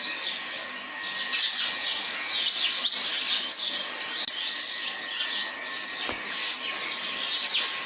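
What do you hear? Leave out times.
Many birds chirping together: a dense, unbroken chorus of quick, high chirps and twitters.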